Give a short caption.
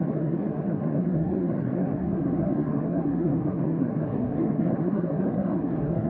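Steady cabin noise inside a Boeing 737-800: the drone of its CFM56 engines and the rush of air along the fuselage, an even low roar with no change.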